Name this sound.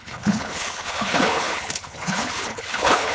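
water splash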